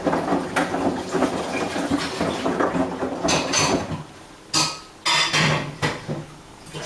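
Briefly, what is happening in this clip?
Samsung EcoBubble front-loading washing machine tumbling a wet teddy bear and laundry in its drum: water sloshing and the load thudding, with two short pauses.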